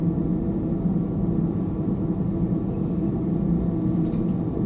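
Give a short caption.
Steady low mechanical hum with an even pitch.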